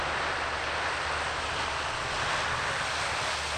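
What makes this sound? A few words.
turboprop aircraft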